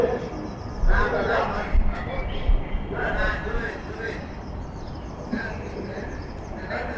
Lamorinierestraat, Antwerp, Belgium - Discussion on Pesach liturgy in Corona-crisis
Orthodox Jews discuss how to proceed with singing the liturgy during the Corona-crisis, with 10 men spread over gardens and balconies.
Vlaanderen, België - Belgique - Belgien, 9 April